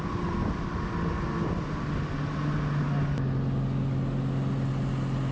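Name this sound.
engine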